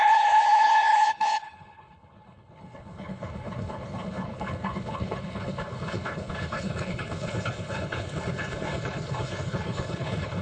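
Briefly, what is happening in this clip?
Steam locomotive hauling a passenger train, its exhaust and running noise growing steadily louder as it approaches.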